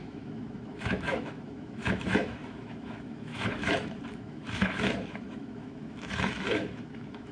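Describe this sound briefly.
Chef's knife cutting vegetables on a plastic cutting board.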